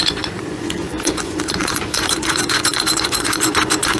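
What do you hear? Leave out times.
Allen wrench turning the threaded screw of a puzzle box by hand: a quick, irregular run of small faint clicks and light scrapes.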